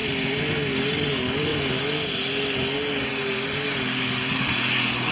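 Heavy super stock pulling tractor's engine running flat out under load while pulling the sled, over a loud rushing hiss. Its note wavers up and down about twice a second, then steadies near the end.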